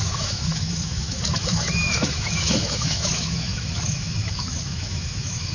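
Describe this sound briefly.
Water splashing and trickling in short spells as a monkey moves through and feeds in shallow muddy water, over a steady low rumble.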